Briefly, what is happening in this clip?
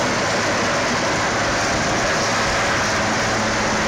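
Coast guard search-and-rescue helicopter hovering low overhead: very loud, steady rotor and turbine noise.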